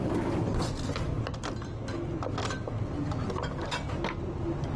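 Kitchen work clatter: a run of sharp clicks and knocks, as of utensils and cookware being handled, over a steady low rumble.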